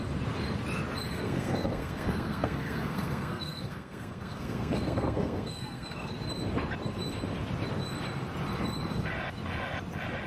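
Double-stack intermodal well cars of a freight train rolling past on the rails: a steady rumble and clatter of steel wheels, with faint short high-pitched squeals that come and go.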